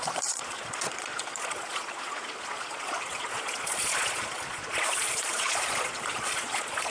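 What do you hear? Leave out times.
Sea water lapping among rocks and a swimmer's splashing, a steady noisy wash with small clicks.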